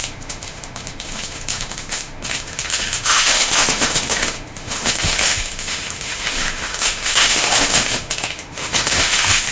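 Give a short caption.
Foil trading-card pack wrappers crinkling and crumpling as hands tear them open and handle them. The crackling runs on throughout, with many sharp crinkles.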